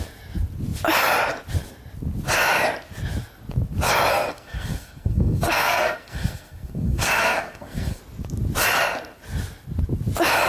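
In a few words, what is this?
breathing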